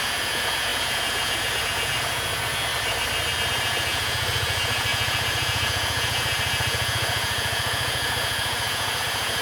種瓜坑溪, 成功里, Nantou County - River and Cicada sounds
River sound, Cicada sounds, Faced woods
Zoom H2n MS+XY